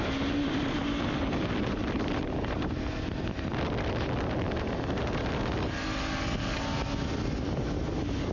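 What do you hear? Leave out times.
Single-cylinder sport motorcycles, a Bajaj Pulsar RS 200 and a KTM Duke 250, accelerating flat out through the gears in a drag race. The engine pitch rises and drops back at each upshift, under heavy wind rush on the onboard microphone.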